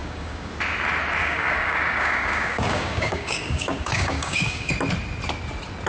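Table tennis ball clicking back and forth between bats and table in a fast rally, starting with a sharp crack about three seconds in and then several hits a second. A brief high squeak from shoes on the court floor near the middle.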